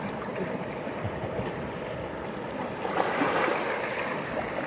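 Small surf waves washing up over a sandy beach: a steady hiss of moving water, with a louder wash swelling about three seconds in and then ebbing.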